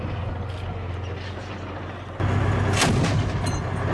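Tracked armoured vehicles' engines rumbling steadily, with a single sharp shot about three seconds in.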